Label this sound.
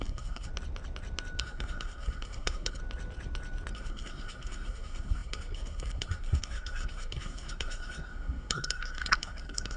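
scraping on glass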